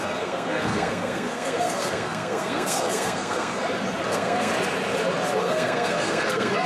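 Indistinct chatter and calls from a crowd of spectators, many voices overlapping, with a few sharp clicks about two and a half seconds in and again near the end.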